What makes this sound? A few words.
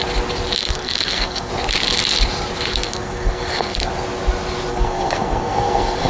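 watering can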